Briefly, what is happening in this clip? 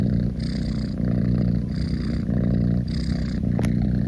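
British Shorthair tabby kitten purring steadily close to the microphone.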